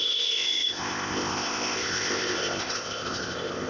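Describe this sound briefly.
Wind rushing over the microphone while moving along a road.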